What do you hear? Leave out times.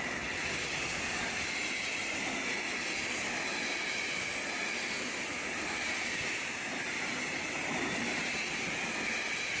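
Container wagons of a freight train rolling past at speed: a steady rush of wheel and rail noise with a constant high hiss, no let-up as wagon after wagon goes by.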